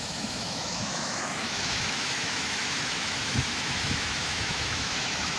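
Canal water rushing through a concrete culvert: a steady rushing noise that swells about a second or two in. A few low bumps on the microphone, the clearest near the middle.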